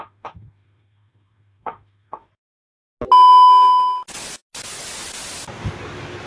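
A few light knife taps on a cutting board, then a loud steady beep about a second long, followed by a burst of TV-static hiss: an edited-in video transition effect.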